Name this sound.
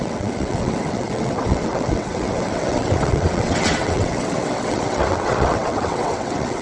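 wind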